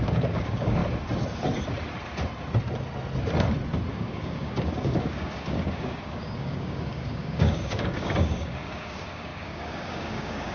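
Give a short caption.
Mack LR garbage truck with a Heil Curotto-Can arm working a curbside cart: the engine runs under hydraulic work while the arm grabs, lifts and empties the cart.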